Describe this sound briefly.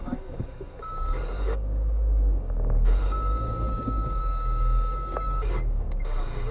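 Low engine and road rumble inside a moving car's cabin.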